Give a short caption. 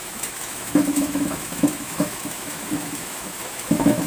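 Steady rain falling.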